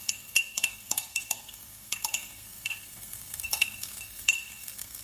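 A metal spoon clinking against a glass jar as whipped grated coconut is scooped and knocked out of it: a run of short, ringing clinks at an uneven pace, with a quicker burst of knocks near the end.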